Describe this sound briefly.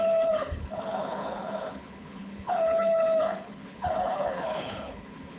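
Small long-haired dog whining and howling in a series of about six drawn-out, high-pitched calls.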